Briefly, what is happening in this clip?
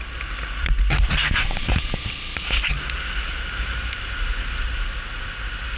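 Honda Tornado 250 motorcycle's single-cylinder four-stroke engine running at a steady cruise, mixed with wind and road noise on a bike-mounted camera.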